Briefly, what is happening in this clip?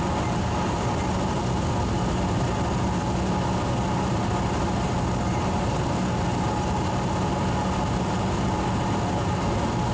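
Cessna 172's piston engine and propeller droning steadily in cruise flight, heard from inside the cabin.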